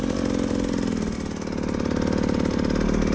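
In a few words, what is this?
dirt bike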